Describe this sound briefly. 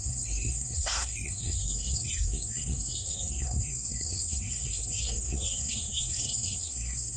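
Baby birds in a nest chirping in quick, short calls, over a steady high drone of insects.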